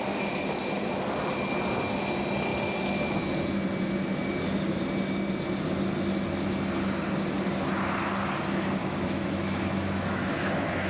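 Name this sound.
jet engine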